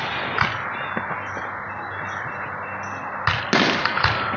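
Aerial firework shells bursting with sharp bangs that echo away: one about half a second in, then three in quick succession near the end, over steady background noise.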